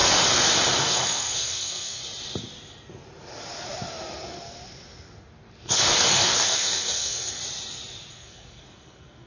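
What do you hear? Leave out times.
Slow, deep breathing heard close to a microphone during a qigong breathing exercise.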